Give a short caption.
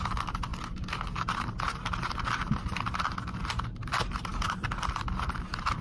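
Plastic 3x3 Rubik's cube being twisted by hand: quick, uneven clicking and rattling as its layers turn, with louder snaps now and then.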